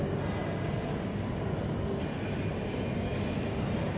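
Steady low rumble and hum of a moving vehicle heard from inside its cabin, with no change in level.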